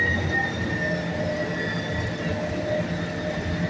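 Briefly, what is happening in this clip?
A New Holland self-propelled forage harvester running steadily at work, with a low engine drone and high whining tones from the chopping and blowing gear that shift slightly in pitch.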